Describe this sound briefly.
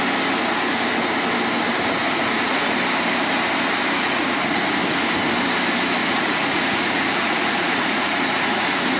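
Hud-Son Oscar 52 portable band sawmill running steadily, its engine driving the band blade as it saws lengthwise through an oak log.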